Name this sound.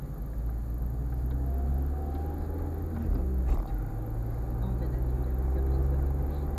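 car interior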